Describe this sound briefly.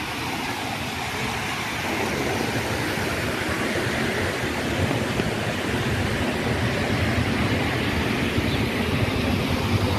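Steady rush of water from a multi-jet fountain splashing into its basin, slowly growing louder.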